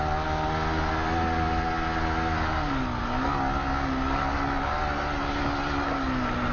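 Yamaha R15 V3 motorcycle's single-cylinder engine running at steady revs while riding, its pitch easing down a little about three seconds in and then holding steady.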